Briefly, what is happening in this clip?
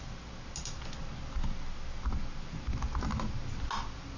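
Scattered, irregular keystrokes on a computer keyboard and mouse clicks, light and fairly quiet, as dimension values are typed in and lines are adjusted.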